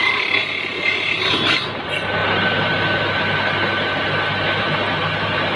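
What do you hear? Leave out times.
Homemade square-tenon cutting machine running: its two electric motors drive the saw blades through V-belts, making a loud steady machine noise.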